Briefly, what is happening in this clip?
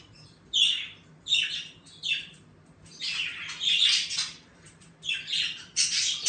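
A flock of budgerigars chirping, chattering and squawking in quick bursts, with a few short lulls.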